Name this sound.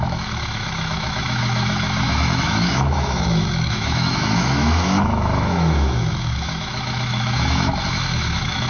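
diesel engine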